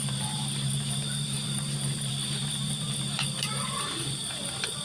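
Two sharp clicks in quick succession about three and a half seconds in, from a screwdriver and hands working on a motorcycle radiator's metal bracket, over a steady low hum.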